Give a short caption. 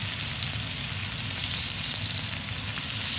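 Steady low hum while oil heats in a frying pan.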